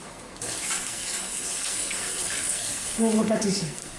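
Water running steadily from a tap into a sink, starting about half a second in and stopping shortly before the end.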